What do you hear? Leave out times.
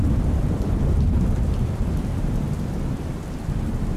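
Steady rain with thunder.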